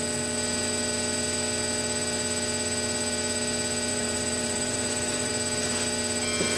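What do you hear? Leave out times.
Steady electrical hum.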